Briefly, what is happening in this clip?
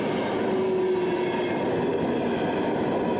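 Empty CSX coal train's open-top coal cars rolling past close by: a steady rush of steel wheels on rail with clickety-clack over the joints.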